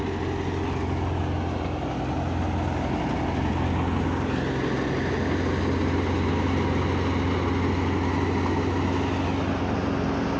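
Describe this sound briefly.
Fiat 480 tractor's three-cylinder diesel engine running steadily under load while it drives a wheat thresher, the thresher's drum adding a steady hum.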